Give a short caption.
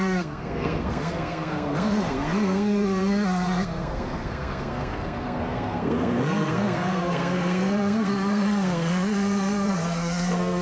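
Yamaha YZ125 two-stroke single-cylinder engine revving hard on a motocross lap, its pitch rising and falling again and again. It drops off briefly several times where the throttle is chopped.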